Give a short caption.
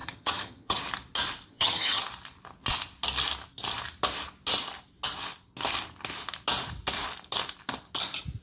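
Broken slate pencil pieces pouring from a wire-mesh strainer onto a stainless steel plate and being tossed about on it.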